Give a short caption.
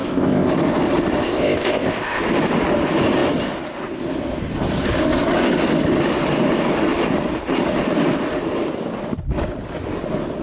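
Snowboard base and edges scraping and chattering over icy snow, a continuous rough hiss that swells and eases in long waves as the board turns.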